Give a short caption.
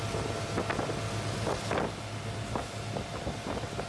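Bayliner motorboat's engine running steadily under way while towing a wakesurfer, over rushing wake water and wind on the microphone, with a few brief sharp knocks.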